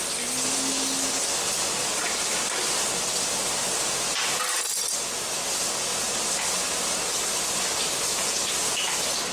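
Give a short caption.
Pots, pans and metal utensils clattering and clanking in a kitchen, in several short bursts separated by pauses.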